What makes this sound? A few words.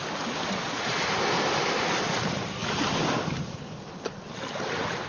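ocean waves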